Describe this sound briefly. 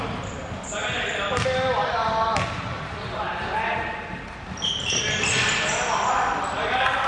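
Indoor basketball game in a reverberant sports hall: a basketball bouncing on the hardwood court, short high sneaker squeaks, and players and spectators calling out over one another.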